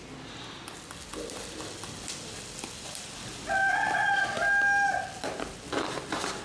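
A rooster crows once, a long pitched call a little past the middle, over a faint sizzle of oil frying in a wok. A few sharp clicks follow near the end.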